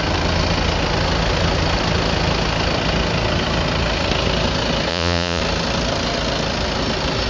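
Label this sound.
car engine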